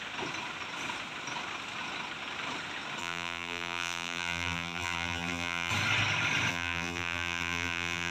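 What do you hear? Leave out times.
Heavy goods lorry's diesel engine running.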